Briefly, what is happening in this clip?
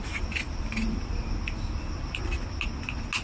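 Buttons of a small handheld RF remote clicking under a thumb: a dozen or so short, sharp clicks at irregular intervals, a few much louder than the rest.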